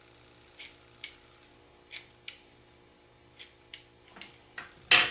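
Kitchen shears snipping fishing line: a series of short, sharp clicks as the blades close, then one louder clunk about five seconds in as the shears are set down on the wooden table.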